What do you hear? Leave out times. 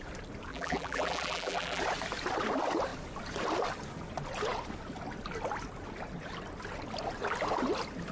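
Small waves lapping and splashing against the shore of a glacial meltwater lagoon.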